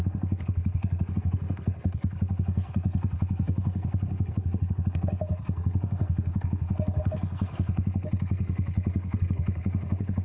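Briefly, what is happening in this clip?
Dirt bike engine idling steadily close by, with a fast, even firing beat.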